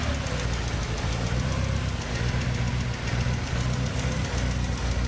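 Toyota AE86 Trueno's 4A-GZE four-cylinder engine idling steadily on a warm-up run, with a fast, light, regular ticking over the idle that the owner takes as a sign something in the engine is wrong.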